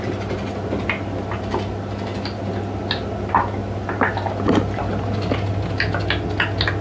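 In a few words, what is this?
pop-pop boat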